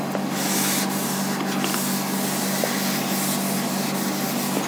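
Whiteboard duster rubbing across a whiteboard in repeated wiping strokes, erasing marker writing.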